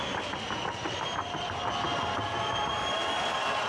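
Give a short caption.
Hooves of a Colombian trote y galope horse trotting on the arena, a quick, even clatter of hoofbeats that runs without a break, with voices behind it.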